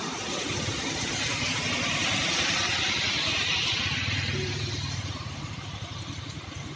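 A car passing on a wet road: the hiss of its tyres on water swells to a peak about two and a half seconds in and then fades, with a low engine hum as it goes by. Steady rain hiss lies underneath.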